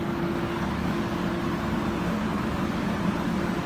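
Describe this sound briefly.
Steady drone of a running rubber insulation pipe extrusion and vulcanization line: motors and fans running, with a steady hum that swells and fades slightly.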